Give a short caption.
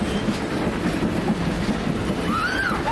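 The steam whistle of Norfolk and Western Class J 611 sounding a chord in long blasts as the locomotive passes.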